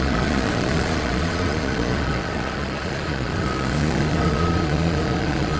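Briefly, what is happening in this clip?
Self-propelled hydraulic boat trailer's engine running steadily as it moves.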